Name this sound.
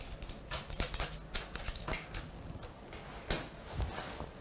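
baking paper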